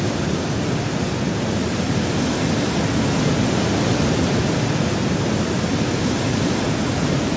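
River rapids rushing steadily, fading down near the end.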